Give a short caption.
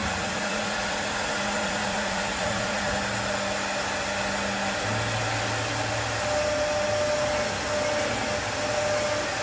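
CNC wood router carving: the spindle runs with a steady, loud hiss.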